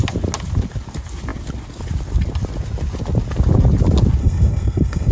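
Hooves of a mob of Angus heifers thudding on grass and dirt as they walk past, a busy, irregular run of footfalls that thins out briefly, then picks up again about three and a half seconds in.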